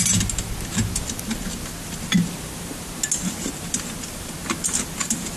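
Yamaha YXZ1000 clutch friction and steel plates clicking against each other and the clutch basket as they are stacked back into it by hand: a quick run of clicks at the start, then single clicks every second or so.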